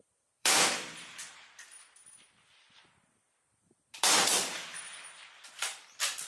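Two shots from a bolt-action sniper rifle, about three and a half seconds apart, each trailing off in a long echo. Sharp clicks and knocks follow each shot as the bolt is worked.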